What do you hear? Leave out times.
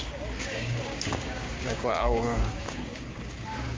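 Indistinct voices of people talking nearby over a low steady hum.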